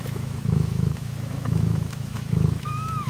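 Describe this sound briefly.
Nursing mother cat and her two-week-old kittens purring in a steady rhythmic pulse.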